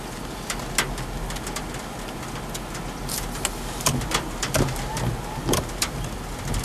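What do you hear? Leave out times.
Thunderstorm ambience near a tornado.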